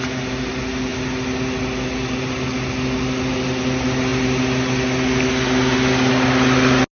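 Steady mechanical hum with a low, even pitch, growing slightly louder, that cuts off abruptly near the end.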